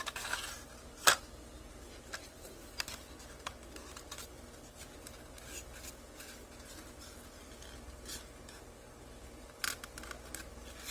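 Plastic scale model car parts being handled and fitted: scattered light clicks and scrapes of plastic, with a sharper click about a second in and another near the end.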